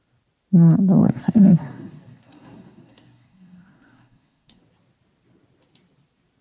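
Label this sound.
keyboard clicks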